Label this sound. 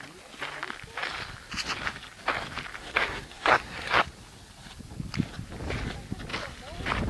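footsteps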